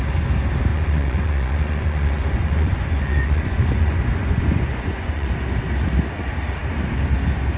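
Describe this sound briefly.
Small crawler rice combine harvester running steadily as it cuts and threshes standing rice: a deep, even engine drone with the clatter of the machinery over it.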